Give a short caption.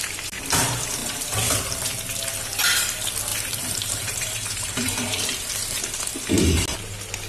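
Batter-coated prawn-head pakoras deep-frying in hot oil in a non-stick wok: a steady sizzling hiss of bubbling oil, with a few short clicks and knocks as a spatula touches the pan.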